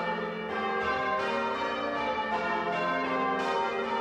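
Church bells ringing a peal. A fresh bell is struck about every three quarters of a second, each note ringing on under the next.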